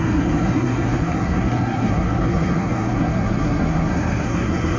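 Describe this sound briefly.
Truck engine idling steadily.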